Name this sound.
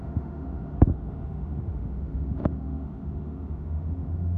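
machinery hum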